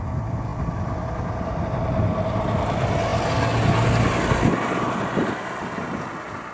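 A car approaching on a snow-covered road and passing close by: engine and tyre noise build to a peak about four seconds in, then fall away as it drives off.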